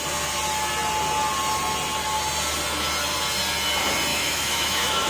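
Handheld angle grinder cutting through a steel bar, a steady grinding noise with a constant pitch.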